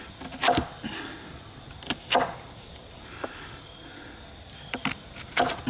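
A knife cutting through a raw potato and knocking against a wooden tabletop: a few short, sharp knocks, one about half a second in, one near the middle and a cluster near the end.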